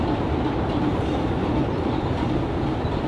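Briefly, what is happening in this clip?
Diesel locomotive engine running steadily, with a train moving through the station.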